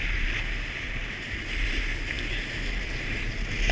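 Snowboard sliding over packed, tracked snow: a steady hiss of the base and edges on the snow with wind on the microphone, and a couple of sharp clicks at the start and about three and a half seconds in.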